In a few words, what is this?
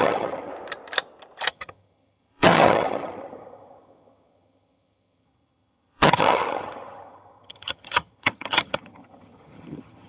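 rifle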